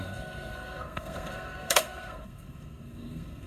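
HP ScanJet 2500 f1 scanner's motor running with a steady whine, then a single sharp click about two seconds in, after which the whine stops.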